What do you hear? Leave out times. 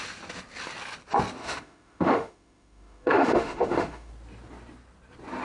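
A mud pan being handled and set down into a plywood tool caddy: rubbing and scraping against the wood, broken by several sharp knocks.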